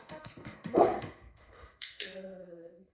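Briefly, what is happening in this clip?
Dog's nails clicking on a hard laminate floor as it backs up, in a quick run of sharp ticks.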